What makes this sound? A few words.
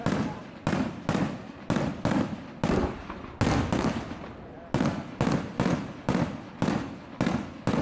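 fireworks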